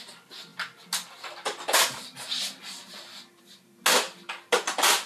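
Nerf foam-dart blaster being handled and fired: a string of sharp plastic clacks and pops, loudest about two seconds in and twice near the end.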